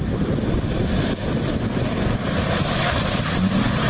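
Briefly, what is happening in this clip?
Lifted Ford Super Duty pickup driving through mud, its engine running loud and revving up and down several times as it turns.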